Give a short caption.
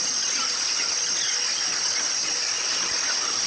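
A steady, high-pitched chorus of insects in tropical forest, running without a break.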